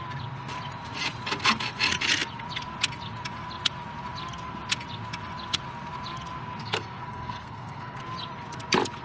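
Hands working wiring inside an air-conditioning unit's electrical panel: scraping and rustling about a second in, scattered sharp clicks, and a thump near the end, over a steady high whine.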